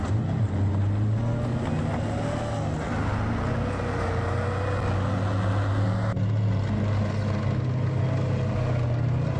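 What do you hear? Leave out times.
Heavy military vehicle engine running steadily, with a wavering whine above it.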